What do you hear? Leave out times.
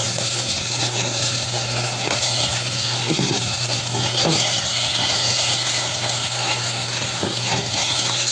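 Onion, garlic, tomato and fried tofu sizzling in oil in a metal pan as they are stir-fried, with a few spatula scrapes and knocks against the pan. A steady low hum runs underneath.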